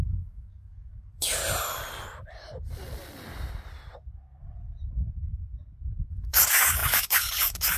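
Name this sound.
microphone handling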